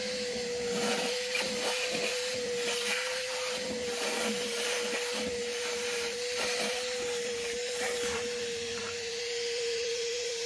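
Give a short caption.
Ridgid 18V cordless 9-gallon wet/dry shop vac (HDO918) starting up and running at a steady high whine while its hose sucks water out of a bucket.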